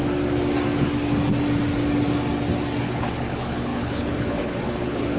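Steady mechanical hum with a held droning tone, like a fan-driven machine running, with one brief tap just under one and a half seconds in.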